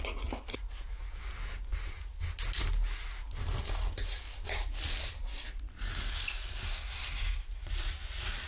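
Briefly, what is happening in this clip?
Close-miked eating: chewing and wet mouth clicks, with crunchy bites into an eclair coated in chopped nuts.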